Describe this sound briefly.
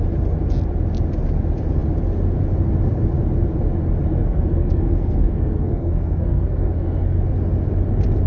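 A car driving along a road: a steady low rumble of engine and tyre noise.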